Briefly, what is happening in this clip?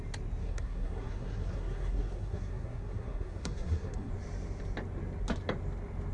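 Boat engine running steadily, a low rumble with a constant hum.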